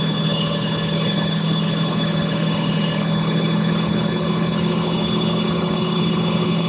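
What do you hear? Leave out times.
Light airplane's engine and propeller droning steadily on a landing approach, with a continuous high-pitched tone over it throughout, which the uploader ties to a stall warning problem.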